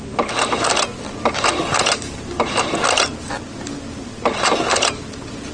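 Sewing machine stitching free-motion in four short bursts of rapid needle strokes, tacking silk ribbon down with a stitch or two at a time.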